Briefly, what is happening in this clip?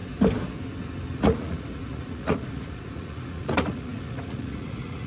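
Kitchen knife cutting through an eggplant and knocking on a plastic cutting board.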